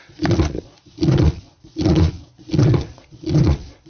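Brake pedal of a Renault Scenic pumped by foot: five thunks about three-quarters of a second apart. Pumping pushes the rear caliper pistons, wound back for new pads, back out against the pads.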